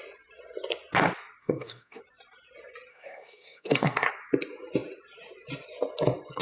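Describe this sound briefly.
Kinetic sand being carved with a wire-loop sculpting tool: irregular crisp crackling and scraping as the loop cuts grooves through the packed sand.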